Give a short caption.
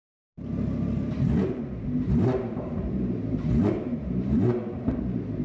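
Lamborghini Huracán V10 revving through a straight-through Capristo exhaust with the Afterburner package.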